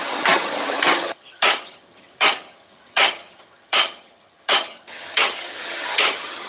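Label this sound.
hammer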